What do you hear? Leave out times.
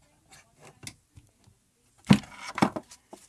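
Folding pocket knives being handled.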